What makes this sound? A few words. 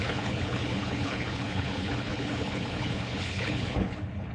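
kitchen faucet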